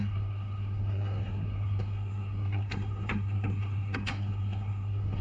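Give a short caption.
Raindrops tapping on a window, a few sharp ticks at irregular intervals over a low steady hum.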